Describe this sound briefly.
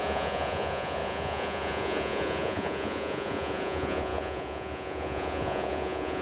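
Bobcat 863 skid steer's Deutz four-cylinder diesel engine running steadily.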